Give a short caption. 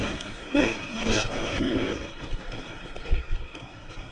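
Dirt bike engine revving up and down over and over as the rider works the throttle through the trail, with knocks and rattles from the bike over rough ground.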